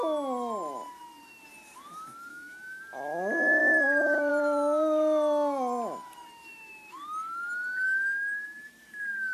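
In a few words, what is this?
siren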